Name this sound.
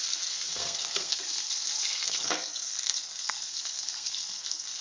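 frying onions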